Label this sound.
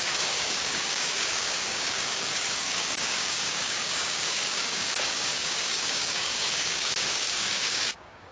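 stream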